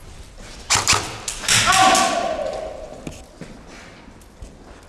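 A few sharp airsoft rifle shots about a second in, then a drawn-out shout that fades over a second or so.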